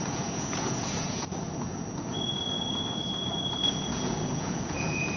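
RQLA computer-controlled side-sealing plastic bag machine running: a steady, even mechanical hum with a thin high whine above it. Two short high tones sound over it, one starting a little past one and a half seconds in and lasting over a second, the other near the end.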